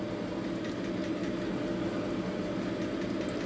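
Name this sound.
honing machine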